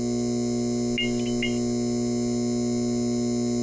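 Steady electrical hum, like a lit neon sign, that swells in at the start, with a few short crackles about a second in.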